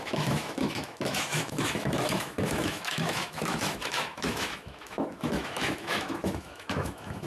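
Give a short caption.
Excited podenco dogs jumping and scrabbling about on a wooden floor, with a fast, irregular clatter of claws and paws throughout.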